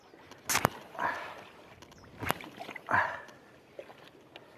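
Two sharp clicks about two seconds apart, each followed by a short swish like water sloshing.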